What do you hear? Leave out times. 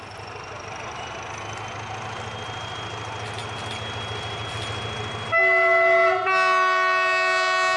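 SM42 diesel locomotive pulling a passenger train, its engine note rising steadily as it accelerates.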